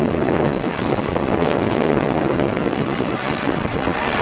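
Diesel train pulling slowly into the platform and passing close by: a steady engine drone mixed with the running noise of wheels on the rails.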